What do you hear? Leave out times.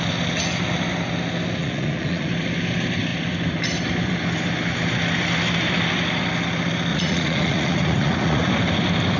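An engine running steadily with a constant low hum, joined by a few faint clicks.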